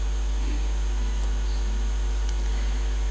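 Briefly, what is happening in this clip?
Steady low electrical mains hum in the lecture recording.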